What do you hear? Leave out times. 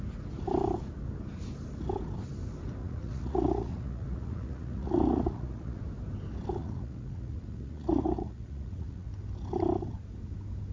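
Domestic cat purring steadily close to the microphone.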